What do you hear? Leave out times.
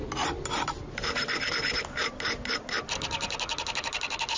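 Hand file rasping across the steel jaws of old carpenter's pincers, filing the cutting edges.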